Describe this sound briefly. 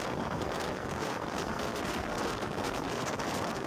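Indian Railways express passenger train running at speed, heard from beside the coach: a steady rumble of wheels on rail with frequent short knocks, and heavy wind buffeting the microphone.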